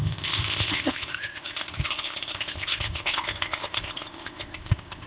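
A flock of domestic pigeons taking off, their wings making a rapid, dense clatter that starts about half a second in.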